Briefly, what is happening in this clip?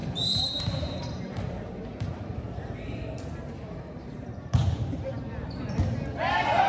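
Indoor volleyball play on a hardwood court: the ball being struck and hitting the floor, shoes squeaking briefly, and spectators and players shouting.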